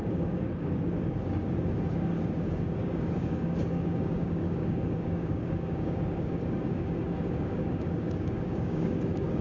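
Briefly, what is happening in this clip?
Cabin noise of an Airbus A320 on approach, heard from a window seat beside the wing: a steady rush of airflow over a low rumble and the hum of its CFM56 engines.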